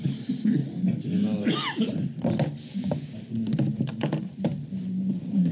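Low, indistinct voices talking and laughing over one another, with a run of sharp clicks and knocks in the middle, as of things handled near the microphone.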